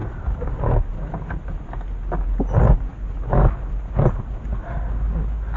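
Handling and movement noise in a small aircraft's cockpit: a low rumble broken by a few knocks and rustles as the camera is moved about.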